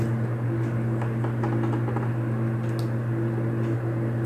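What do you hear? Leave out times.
Small plastic clicks and taps as a jointed action figure is handled and posed.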